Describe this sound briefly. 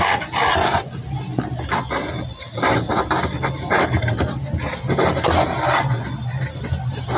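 Handling noise of an old TV circuit board being moved about on cardboard: irregular rubbing and scraping with scattered clicks, over a low steady hum.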